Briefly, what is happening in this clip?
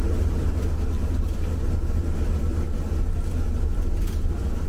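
City bus driving along, heard from inside: a steady deep engine drone with road and tyre noise.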